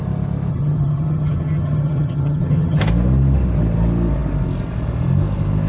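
Car engine running at idle, a steady low drone heard from inside the cabin. It grows louder for a moment about halfway through.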